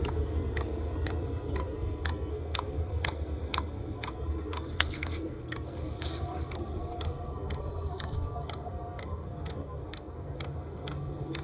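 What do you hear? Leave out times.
Diesel heater's fuel dosing pump ticking in a steady rapid rhythm as it pumps fuel toward the burner, over the steady hum of the heater's fan.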